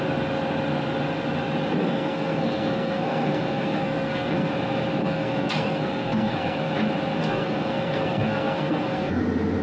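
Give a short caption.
Steady hum of a ship's onboard machinery and ventilation.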